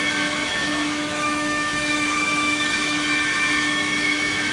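CNC router machinery running steadily: a constant hum with a fixed tone over an even mechanical noise, as the vacuum table draws air through its holes.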